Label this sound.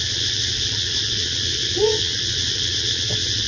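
cat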